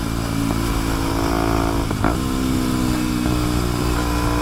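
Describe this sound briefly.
Kawasaki KLX230SM's single-cylinder engine under way, pulling up through the gears: the pitch climbs in each gear and drops sharply at each upshift, several times over.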